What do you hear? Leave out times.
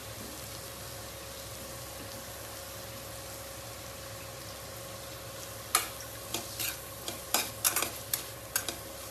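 A metal spatula stirring and scraping masala in a nonstick kadai.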